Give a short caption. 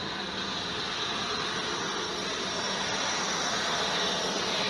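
Bulleid Merchant Navy class steam locomotive 35028 Clan Line rolling past at close range: a steady hiss of steam with a high whistling note, growing louder as the engine draws level.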